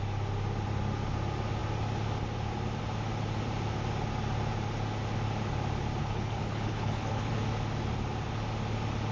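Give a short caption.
Cessna 172's piston engine and propeller heard from inside the cockpit in cruise flight: a loud, steady low drone that holds an even pitch throughout.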